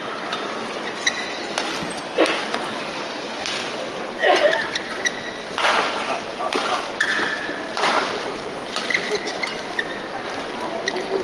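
Badminton rally: rackets striking the shuttlecock in sharp, irregular cracks and players' shoes squeaking on the court, over a steady murmur from a large crowd. The loudest burst of hits comes about four and a half seconds in.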